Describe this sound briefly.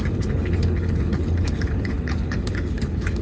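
Airliner cabin noise while rolling along the runway after landing: a loud, steady low rumble from the engines and the wheels on the runway, with rapid light rattling clicks throughout.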